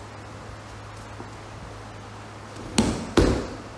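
A body landing in a breakfall on dojo mats: two thuds about half a second apart near the end, as the thrown partner hits the mat.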